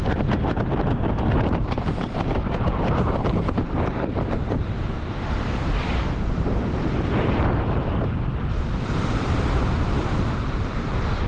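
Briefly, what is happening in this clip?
Wind buffeting the camera's microphone while descending under an open parachute canopy: a steady, loud rushing with rough flutter.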